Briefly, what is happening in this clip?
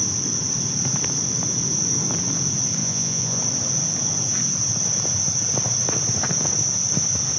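Crickets chirping in a steady, unbroken high-pitched chorus, with a faint low rumble underneath.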